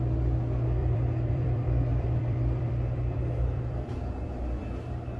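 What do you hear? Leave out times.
Bathroom ceiling exhaust fan running with a steady low hum: a cheap Broan-NuTone 50 CFM replacement impeller and motor fitted in a Penn Zephyr fan housing and grille, in place of the burned-out original.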